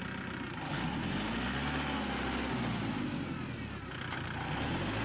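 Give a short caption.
Kubota L5018 tractor's diesel engine running under load while it drives a Maschio rotary tiller through wet paddy mud.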